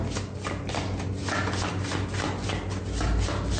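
A deck of tarot cards shuffled by hand: a fast, faint run of card flicks and clicks.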